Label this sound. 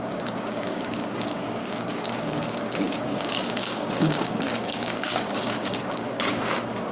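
foil wrapper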